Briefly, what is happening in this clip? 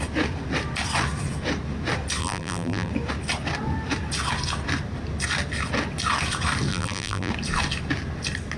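Biting and chewing a thin frozen sheet of purple ice held to the mouth: irregular sharp crunches and crackles, bite after bite, with short pauses between.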